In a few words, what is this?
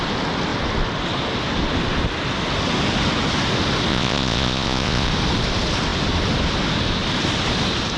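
river rapid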